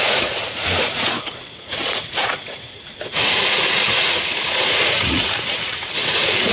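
Crab shell cracking and crunching between teeth as spicy crab salad is chewed, with sharp cracks among longer stretches of crunching.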